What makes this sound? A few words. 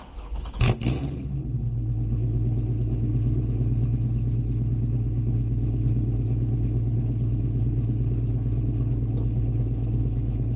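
car exhaust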